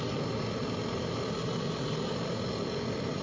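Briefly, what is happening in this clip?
Handheld butane canister torch burning with a steady hiss while it heats the copper pipe at a refrigerator compressor for brazing.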